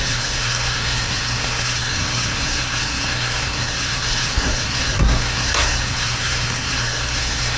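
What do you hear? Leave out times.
Steady low electrical hum.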